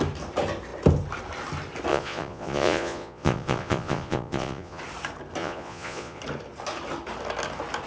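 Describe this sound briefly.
Small plastic toy kitchen pieces being handled, a string of light clicks, taps and clatters as the parts knock together.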